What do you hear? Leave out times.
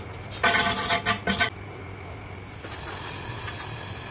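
An LPG gas torch hisses steadily while heating an aluminium casting for welding, with a few sharp pops and crackles at the flame.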